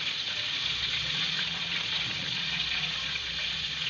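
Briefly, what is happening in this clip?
Flour-coated chicken pieces deep-frying in oil in a wok: a steady sizzle.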